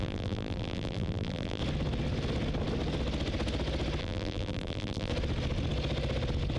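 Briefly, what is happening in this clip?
Dirt bike engine running loud and steady with little change in revs, with scattered knocks and clatter from the bike over rough ground.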